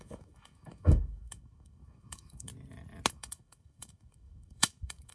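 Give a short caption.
Wood campfire crackling with scattered sharp pops, mixed with footsteps and thuds on stony ground as the camera is carried.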